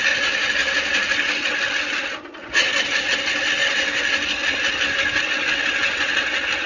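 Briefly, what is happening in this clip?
Wood lathe spinning a coconut palm log blank while a turning tool cuts into it: a continuous scraping cutting noise over the machine's steady hum.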